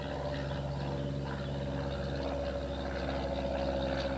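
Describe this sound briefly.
An engine drone made of several steady tones, the highest sinking slowly in pitch.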